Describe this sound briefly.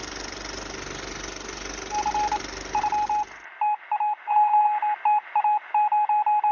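A single beeping tone keyed on and off in short and long pulses, like Morse code.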